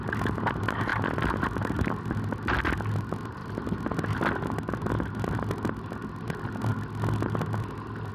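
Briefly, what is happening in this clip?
Wind rushing over the microphone and tyre and road noise from a road bicycle in motion, steady throughout, with many small scattered knocks and rattles.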